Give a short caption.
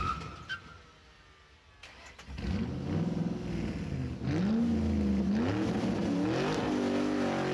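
Car engine revving up and down several times.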